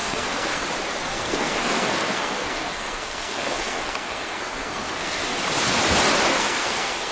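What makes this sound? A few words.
ocean waves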